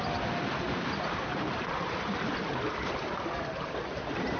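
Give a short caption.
Steady seaside ambience: small waves lapping at the water's edge with a sea breeze.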